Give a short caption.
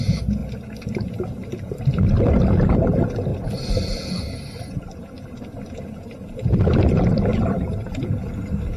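A diver's breathing heard underwater.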